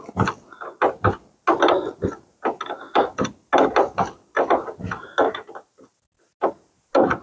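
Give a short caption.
Steel combination wrench clicking and clinking on a battery cable terminal clamp as the nut is worked, in quick irregular taps with short pauses.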